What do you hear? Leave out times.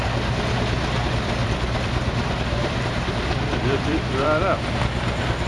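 Belt-driven threshing machine running at steady speed as wheat bundles are fed into it, powered by a flat belt from an Advance-Rumely steam traction engine: a constant mechanical drone with a low hum underneath.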